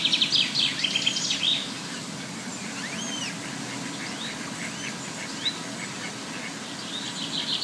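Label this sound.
bird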